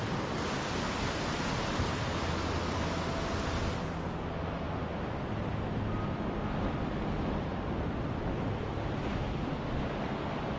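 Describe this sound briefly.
Whitewater rapids rushing loudly and steadily around the boat.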